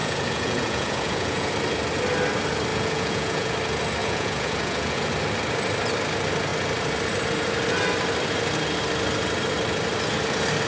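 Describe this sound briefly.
Steady engine noise from a slow-moving motorcade of police motorcycles and military vehicles.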